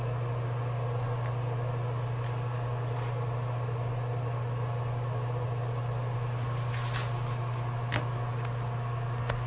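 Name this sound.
hum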